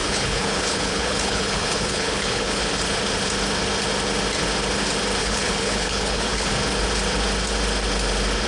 köln, filmpalette - film projector and spool
24.03.2009 21:30 projector running, film spool hits unwinding movie periodically.